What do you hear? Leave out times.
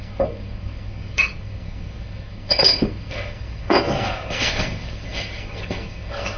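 Light china clinks of a porcelain cup and coffee bowl being handled and set down on a table.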